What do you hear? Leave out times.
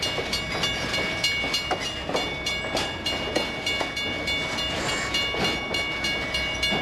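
Freight train of boxcars rolling past, wheels clicking over the rail joints, with a steady high ringing over it.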